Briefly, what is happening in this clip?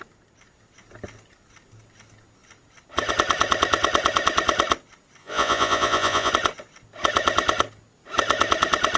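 Airsoft M60 support gun firing long fully automatic bursts, about eleven in all, with a fast, even rattle and a steady mechanical whir.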